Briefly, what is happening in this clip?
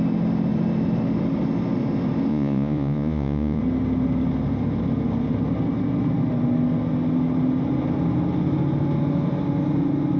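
Mercedes-Benz Conecto NGT city bus heard from inside while driving: its OM936G six-cylinder CNG engine and Voith DIWA automatic gearbox running, the engine note rising and falling as the bus speeds up and slows.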